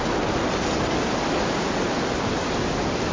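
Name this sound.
wind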